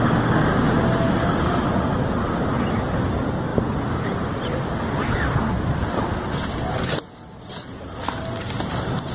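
Steady wind and road noise from a moving vehicle. It drops suddenly about six and a half seconds in and builds again about a second later.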